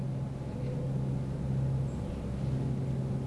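An engine running steadily: a continuous low, even drone.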